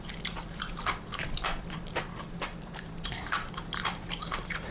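Close-miked chewing of mala tang noodles: wet mouth noises and many short, irregular lip and tongue clicks.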